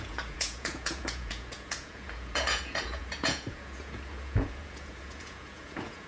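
Plastic blender cup knocking on the table as it is lifted and, about four and a half seconds later, set back down, with a run of light clicks and clinks of handling in between and a faint low hum while it is held.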